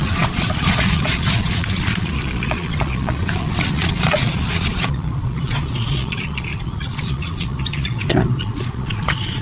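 Dry sandy soil being scraped and scooped out of a hole by hand and with a tool, with irregular scratching, crumbling soil and small knocks, one sharper knock about four seconds in. The scraping turns quieter about halfway through.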